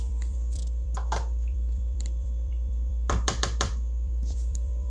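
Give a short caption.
Metal kitchen tongs clicking and tapping against a plastic bowl as raw fish chunks are dipped in a wet batter mix.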